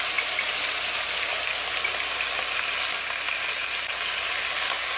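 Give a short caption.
Potatoes, caribou sausage and sauerkraut frying in a pot on a stovetop: a steady sizzling hiss that slowly grows louder, with a few light clicks.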